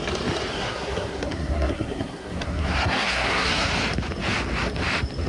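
Model Class 153 railcar running along model railway track, a faint low running sound of its motor and wheels. A brief rushing hiss about two and a half seconds in, and a few clicks near the end.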